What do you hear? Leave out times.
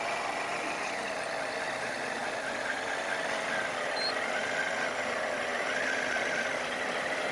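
Radio-controlled model truck running over a dirt trial course, its motor and gears whining steadily with the pitch wavering up and down as the throttle changes.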